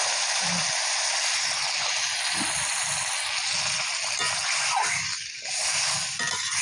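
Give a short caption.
Water poured into a hot karai of oil-fried, spiced potatoes and pointed gourd hisses and sizzles loudly, and the sizzle slowly dies away as the water takes over.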